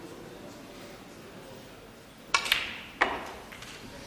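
Snooker balls clicking: a sharp crack of the cue tip on the cue ball about two and a half seconds in, then a fainter click of ball on ball about half a second later, as a long pot is played. Under them is the low steady hush of a hall.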